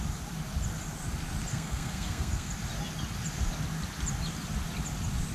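Wind buffeting the microphone in an uneven low rumble, with faint short high chirps scattered through it.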